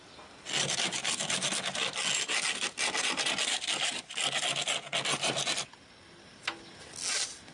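Hand scraper scraping a rough stucco exterior wall in quick back-and-forth strokes, several a second, stopping about five and a half seconds in: surface preparation before repainting. A couple of short single rasps follow near the end.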